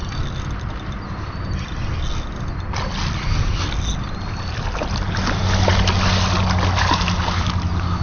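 A hooked striped bass thrashing and splashing at the water's surface as it is reeled in to the shore. The splashing picks up about halfway through, and a steady low hum comes in under it.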